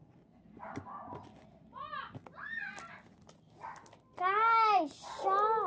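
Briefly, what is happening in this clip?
Slime being stretched, folded and pressed by hand, giving a string of sharp sticky clicks and pops.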